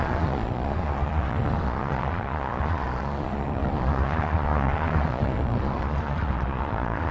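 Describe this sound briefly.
Road traffic driving past and through the crossing.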